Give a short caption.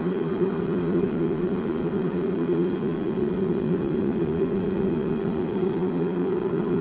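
A blacksmith's forge running: a loud, steady, unbroken rushing noise that does not change in level.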